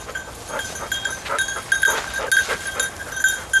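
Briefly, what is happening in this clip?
A dog's collar bell ringing in quick, irregular jingles as the dog runs and searches through long grass. It is one clear, high ring with no pauses of more than a moment.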